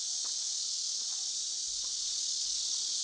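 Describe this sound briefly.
Loud, steady chorus of cicadas.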